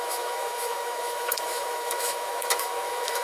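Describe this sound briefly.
Small pocketknife blade scraping and cutting the plastic insulation of a two-core electrical cable: faint ticks.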